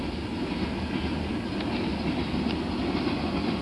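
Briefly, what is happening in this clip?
Union Pacific manifest freight train's cars rolling steadily past a grade crossing.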